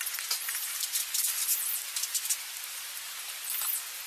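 Small metal parts of a Bosch VA diesel injection pump being handled and fitted into the pump housing: light clicks, ticks and scrapes of metal on metal, the sharpest about one and a half seconds in.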